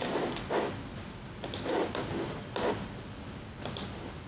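Computer mouse clicking: a series of sharp single clicks, irregularly spaced and some in quick pairs, as edges are picked one by one in the CAD program.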